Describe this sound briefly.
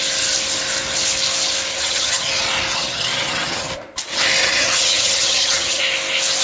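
Pressure-washer jet spraying water onto a laptop keyboard: a steady hiss of spray over a constant hum.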